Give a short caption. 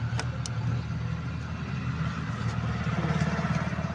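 A motor vehicle engine idling steadily.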